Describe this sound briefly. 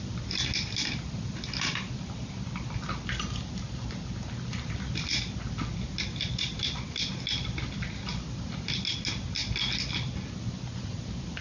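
Scottish terrier crunching dry kibble from a bowl.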